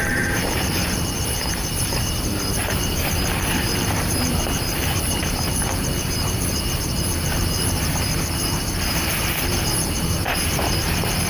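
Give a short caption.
Night insects such as crickets chirping steadily in high, pulsing trills. Scattered soft knocks and rustles are heard.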